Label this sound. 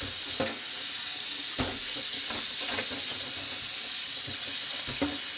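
running water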